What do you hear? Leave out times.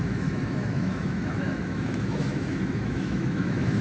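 A steady low rumble with no speech over it.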